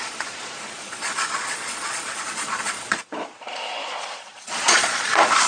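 Pen writing on the paper of a spiral notebook: a faint, light scratching, with a click about three seconds in and a louder scrape and tap near the end.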